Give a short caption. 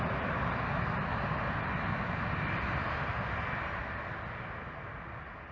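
Twin Pratt & Whitney Canada PW127G turboprop engines of a CASA C-295 running as the aircraft taxis past.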